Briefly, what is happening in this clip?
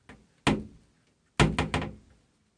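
Vanity cupboard door knocking shut against its frame again and again as a cat paws it open and lets it go.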